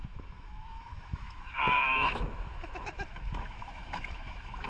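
A short, high-pitched vocal cry about two seconds in, lasting about half a second. Scattered small knocks and splashes are heard around it, over a low rumble.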